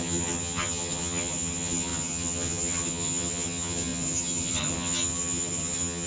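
Insects trilling in one steady, unbroken high tone, over a low steady hum, with a few faint clicks.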